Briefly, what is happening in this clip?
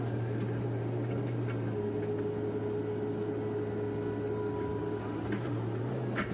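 Komatsu PC130F excavator running steadily under load as it digs, with a hydraulic whine that comes and goes as the arm and bucket move, and a few short knocks.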